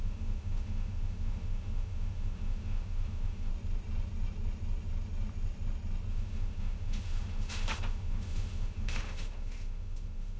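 Steady low rumble of ship's machinery, pulsing about four times a second. Paper rustles briefly as a manual page is turned, about six and a half to eight and a half seconds in.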